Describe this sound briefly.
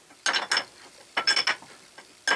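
Metal clinks and rattles of a lathe's threaded collar being turned by hand to mount a three-jaw chuck on a taper-key spindle. The clinks come irregularly.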